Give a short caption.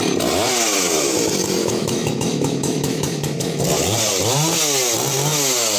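Husqvarna 285CD two-stroke chainsaw revved up and down repeatedly.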